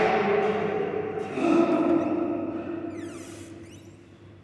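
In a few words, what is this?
badminton racket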